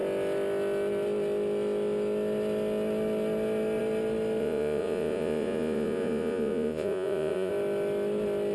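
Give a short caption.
Mini Cooper race car's engine at racing revs, heard from inside the cockpit.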